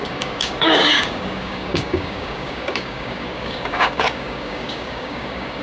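Drinking from and handling a plastic water bottle: a short, loud rush of noise about a second in, then a few light clicks and knocks.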